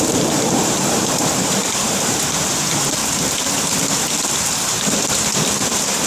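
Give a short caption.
Steady rain falling, with the pattering of individual drops.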